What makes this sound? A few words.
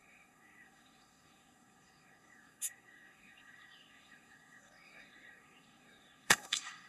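air rifle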